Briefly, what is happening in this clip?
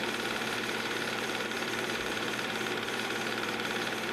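Movie projector running, very loud and steady, with a constant hum through its mechanical noise.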